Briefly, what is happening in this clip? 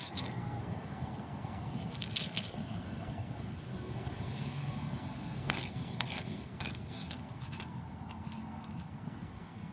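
Low, steady rumble of street traffic.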